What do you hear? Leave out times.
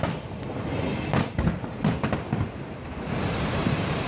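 Aerial fireworks bursting: a continuous low rumble of distant booms with several sharp bangs.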